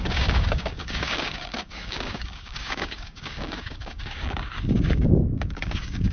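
Snowshoes crunching and squeaking on packed snow as a hiker walks, with short clicks from the snowshoes and trekking poles, over a low rumble.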